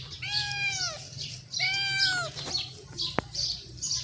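Kitten meowing twice, two drawn-out mews each rising then falling in pitch and lasting under a second.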